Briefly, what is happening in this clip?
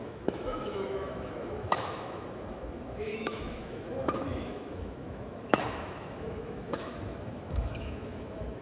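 Badminton rackets striking a shuttlecock in a rally.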